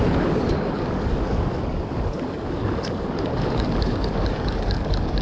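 Wind buffeting the microphone over sea washing against the rocks. From about three seconds in, a spinning reel is wound in, ticking rapidly and evenly.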